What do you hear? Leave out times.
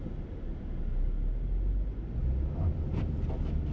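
Car driving on a snow-covered, slushy street, heard from inside the cabin: a steady low rumble of engine and tyre noise.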